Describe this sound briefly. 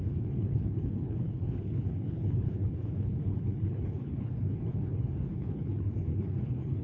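Jet airliner cabin noise heard from a window seat: a steady low rumble of engines and rushing air as the plane descends on approach.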